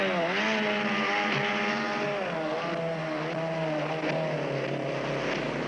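Outboard motor of a small rubber boat running at speed, its pitch dipping and rising again several times as the throttle and load change.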